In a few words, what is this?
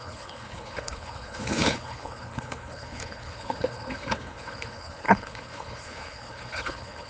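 cow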